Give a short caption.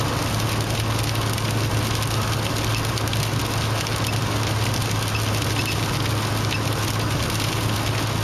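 Steady road and engine noise heard from inside a car cabin travelling at speed on an expressway, with a constant low drone.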